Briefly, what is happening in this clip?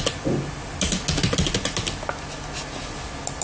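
Computer keyboard being typed on in bursts of keystrokes with short pauses between.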